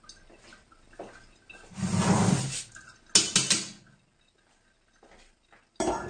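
A metal sieve clattering against an enamel bowl as rinsed rice is tipped out of it. There are a few knocks and scrapes around the middle and a couple more near the end.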